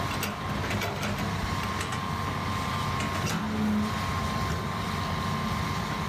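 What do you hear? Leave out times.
Hitachi hydraulic excavator's diesel engine running steadily as it digs, with a high whine that comes and goes and scattered sharp clicks and knocks.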